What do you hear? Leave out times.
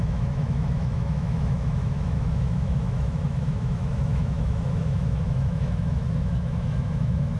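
Loud, steady low rumble aboard a ferry near its berth: wind buffeting the microphone over the ship's engine noise.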